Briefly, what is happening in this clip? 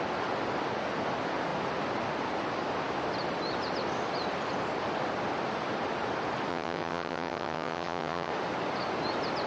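Steady rush of flowing water.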